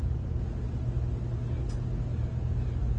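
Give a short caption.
A steady low rumble.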